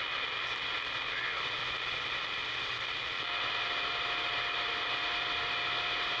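CB radio receiver hiss and static on an open channel between transmissions. About three and a half seconds in, the noise rises a little and a steady whistle comes in and holds.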